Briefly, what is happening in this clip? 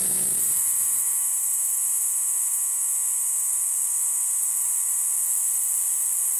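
Cricket (jhingur) calling.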